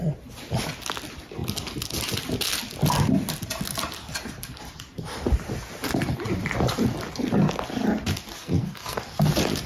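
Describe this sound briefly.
An adult dog and her six-week-old puppies playing together, with short, irregular dog vocalizations and scuffling on a rug.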